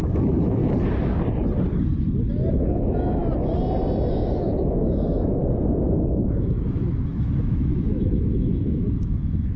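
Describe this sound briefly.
Wind rushing over an action camera's microphone in tandem paraglider flight: loud, steady buffeting that keeps up throughout.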